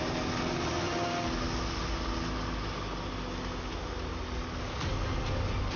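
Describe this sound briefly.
Tracked carrier's diesel engine running steadily under load while its DENIS CIMAF forestry mulcher head shreds brush and small trees. The result is a continuous heavy machine drone.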